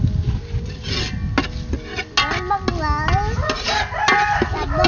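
Metal ladle stirring soup in a large aluminium pot, scraping and clinking against the metal, with high, wavering calls over it in the second half.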